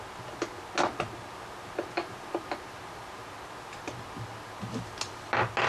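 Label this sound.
cordless drill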